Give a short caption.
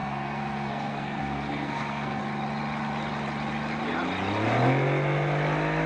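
Motorboat engine running at low speed.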